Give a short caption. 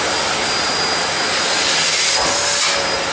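Bosch BGS21X320 bagless canister vacuum cleaner running steadily, a whine over the rush of suction, as the hose end is worked along the skirting board and door frame.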